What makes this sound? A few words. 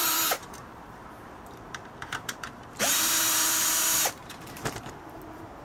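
drill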